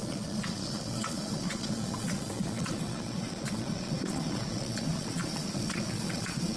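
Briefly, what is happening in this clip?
Two domestic cats licking each other's fur up close: repeated wet clicks and rasps of their tongues over a steady low hum.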